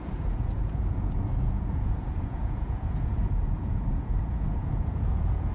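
Steady low road rumble and engine noise heard from inside the cabin of a Jeep Grand Cherokee driving along a narrow road.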